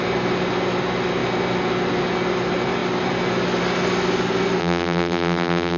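Steady mechanical hum with a constant low tone over an even hiss, typical of a reef aquarium's water pumps running.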